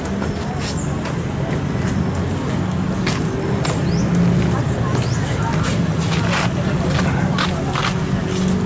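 Outdoor street ambience: traffic running steadily, with people talking in the background and scattered short clicks.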